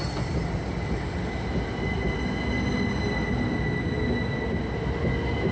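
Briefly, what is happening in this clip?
Southern Class 377 Electrostar electric multiple unit pulling away from the platform and gathering speed.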